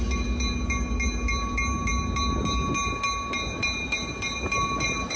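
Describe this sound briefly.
Trinity Railway Express commuter train rolling slowly into the platform cab car first, wheels rumbling on the rails under a steady high ringing squeal.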